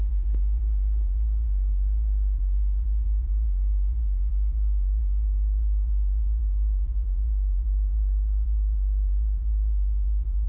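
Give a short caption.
Class 37 diesel locomotive (English Electric V12) running slowly past at the head of a train.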